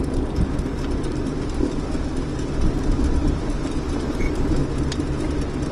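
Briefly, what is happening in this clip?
Steady rumble of a bicycle ride: tyres rolling on the asphalt cycle lane and wind on the microphone.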